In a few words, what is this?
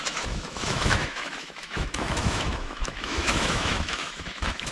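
footsteps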